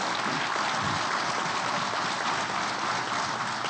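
Audience applauding, a dense patter of many hands clapping that begins to thin near the end.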